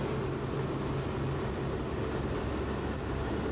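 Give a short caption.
Steady drone of a C-130's four Allison T56 turboprop engines and propellers in flight, heard inside the aircraft as a loud hum with steady low tones.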